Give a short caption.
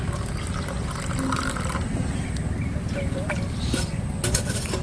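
Hot tea poured from a pot into a stainless steel mug.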